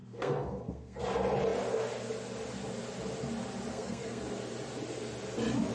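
Newly fitted Saudi Ceramics high-level cistern flushing into a squat toilet pan after its pull cord is yanked. Water rushes in suddenly about half a second in, surges fully a moment later, and runs steadily, easing off toward the end.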